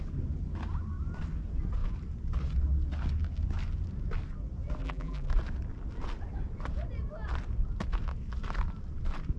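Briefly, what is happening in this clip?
Footsteps of a person walking at a steady pace on a sandy dirt path, with faint voices of other people heard now and then.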